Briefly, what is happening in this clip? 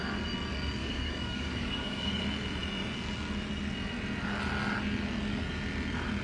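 Electric dog-grooming clippers running with a steady buzz as they shave a dog's coat.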